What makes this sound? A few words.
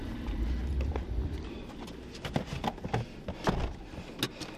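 car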